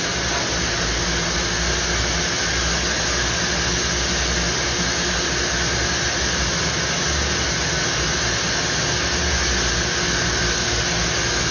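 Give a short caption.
Steady hiss of room tone.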